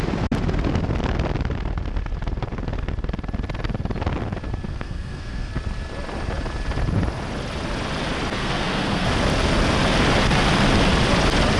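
Helicopter rotor and engine noise with wind buffeting the microphone at the open cabin door; the rush of wind grows louder over the last few seconds.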